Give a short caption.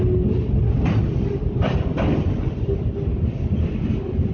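BNSF freight train's covered hopper cars rolling past below: steady wheel rumble with scattered clicks and wheel squeals.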